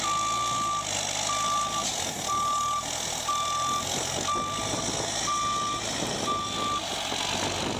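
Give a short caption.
JCB 540 Loadall telehandler's diesel engine running as it loads grain.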